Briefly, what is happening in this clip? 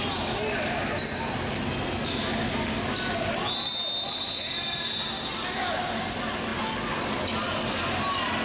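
Basketballs bouncing on a hardwood gym floor during play, mixed with the chatter of players and spectators, echoing in a large hall.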